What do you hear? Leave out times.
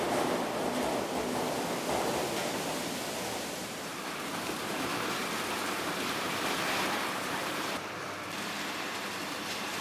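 Garlic-head sorting machine running, with a steady mechanical clatter of garlic bulbs rattling over its rollers and perforated sorting screens.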